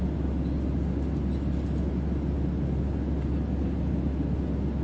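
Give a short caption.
Steady low drone of airliner cabin noise, even and unchanging.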